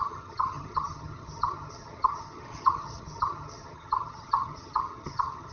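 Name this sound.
chipmunk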